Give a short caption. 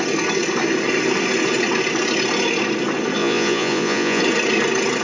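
A small motor running steadily with a light rattle, unchanging throughout.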